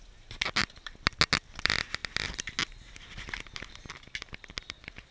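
Irregular scraping, rustling and clicking of jacket fabric rubbing against the microphone as the camera is jostled, densest in the first half.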